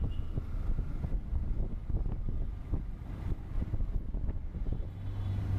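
Motorcycle engine running at low speed in traffic, with wind buffeting the tank-mounted camera's microphone. A steady low hum comes in near the end as the bike slows.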